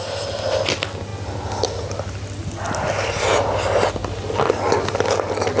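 Close-up eating sounds. Fingers gather rice and side dishes on the plate, then a hand-held mouthful is chewed, with a string of sharp chewing clicks in the last second or two.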